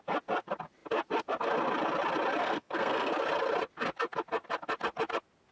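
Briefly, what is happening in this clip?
A hand file rasping back and forth across the rusty metal of an old padlock body, in quick strokes that at times run together.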